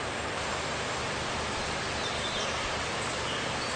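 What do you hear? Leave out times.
Shallow river flowing steadily over a stony bed, an even rushing of water.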